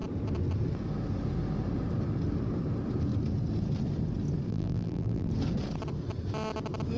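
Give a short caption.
Steady road and engine rumble heard inside the cabin of a moving car.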